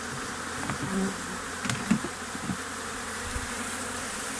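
Honeybees buzzing around an open hive, with a few bees passing close in short, rising and falling buzzes over a steady background hum.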